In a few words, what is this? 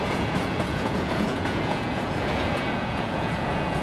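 freight train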